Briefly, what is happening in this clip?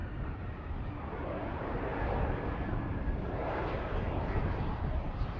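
Bombardier Global 7500 business jet's GE Passport turbofan engines running as the jet rolls along the runway.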